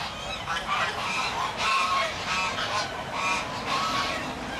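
Several domestic geese honking: a run of short, nasal honks, about two a second, overlapping one another.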